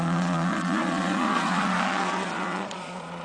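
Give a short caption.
Rally car engine held at high revs as the car passes on a gravel stage.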